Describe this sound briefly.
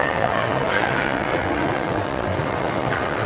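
A startled woman shrieking and laughing in short, high-pitched bursts.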